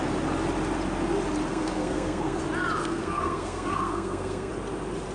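A crow cawing three short times in quick succession, about two and a half seconds in, over a steady low background murmur.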